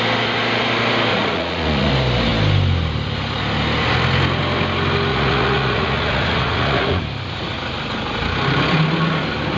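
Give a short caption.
Loaded dump truck's diesel engine running hard at high revs while it labours through deep mud.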